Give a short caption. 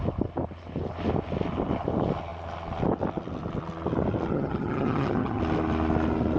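1979 Cessna 172N Skyhawk's four-cylinder Lycoming engine and propeller at full takeoff power during climb-out.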